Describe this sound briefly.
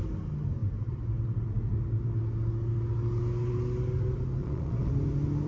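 Turbocharged four-cylinder engine of a Stage 3 tuned Vauxhall Astra VXR, heard from inside the cabin, accelerating through the gears. The pitch climbs and drops at each change several times.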